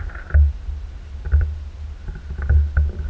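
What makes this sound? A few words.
rifle shot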